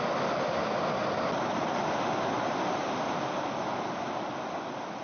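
Steady rushing noise of a waterfall and whitewater rapids, fading out gradually over the last two seconds.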